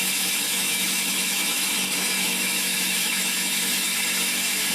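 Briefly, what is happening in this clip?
Wet tile saw cutting a rock into a thin slab: the motor runs at a steady pitch under the hiss of the blade grinding through the stone.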